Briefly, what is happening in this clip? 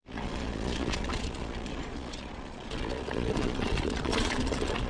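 Mountain bike descending a dirt trail: wind buffeting the on-board camera's microphone as a heavy rumble, with tyre noise and rattles and knocks over bumps.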